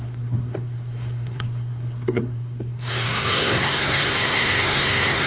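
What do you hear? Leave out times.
Power drill with a Phillips bit driving screws through a plastic fender flare into a plastic cooler body.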